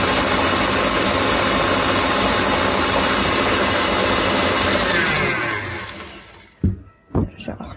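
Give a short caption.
KitchenAid Classic Plus tilt-head stand mixer running steadily at speed, its wire whip beating cream cheese and whipping cream to a firm cheesecake filling.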